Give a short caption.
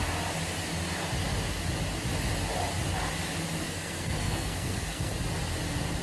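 High-pressure water spray from a self-serve car wash wand hitting a car: a steady rush of water over a low rumble.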